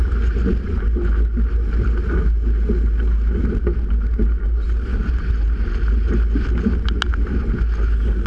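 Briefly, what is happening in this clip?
Strong wind buffeting an action camera's microphone with a loud, steady low rumble, over the rush of wind and water as a Melges 24 sailboat drives hard through rough water. A few sharp ticks cut through.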